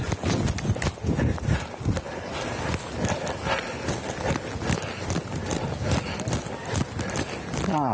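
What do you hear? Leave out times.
Hoofbeats of a young mare being ridden on the soft dirt footing of an indoor arena, a steady repeated beat, with the horse's breathing.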